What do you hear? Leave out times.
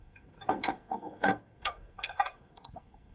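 Spanner clicking and clinking on a nut as it is wound down a threaded rod to compress the springs of a David Brown 990 clutch pressure plate. The clicks come in short, irregular bursts.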